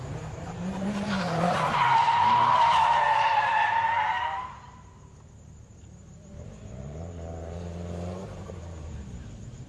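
Drifting cars' tyres squealing loudly for a few seconds over the rise and fall of their engines. The squeal then stops abruptly, leaving a quieter, more distant engine revving up and down.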